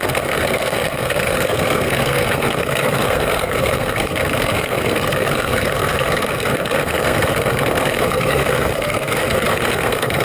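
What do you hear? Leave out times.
Mini Sprint racing car's engine running at racing speed, heard from on board: a loud, steady engine noise that hardly changes.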